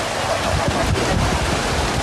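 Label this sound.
wind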